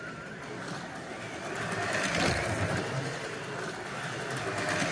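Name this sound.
slot car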